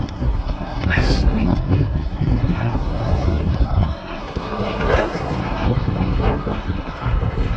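Wind buffeting the microphone in gusts, a heavy low rumble that dips briefly about four seconds in.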